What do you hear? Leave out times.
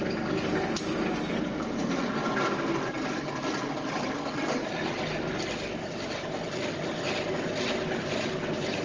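Two-roll rubber mill running steadily: a geared drive turns the steel rollers with a constant mechanical hum and many small clicks while silicone rubber compound is milled into a sheet.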